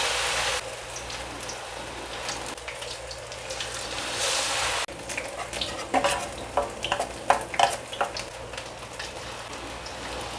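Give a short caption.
Fritters of chopped green chilli and shallot frying in hot oil in a stainless-steel wok.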